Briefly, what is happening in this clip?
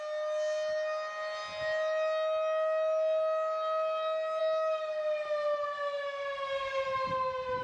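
Federal Signal 2001-DC rotating electromechanical siren sounding the attack signal.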